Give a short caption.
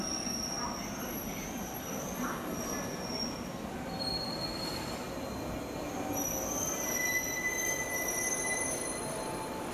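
A JR 103 series electric train pulling into the platform: the rumble of its running gear, with the wheels squealing in several thin, high tones that come and go.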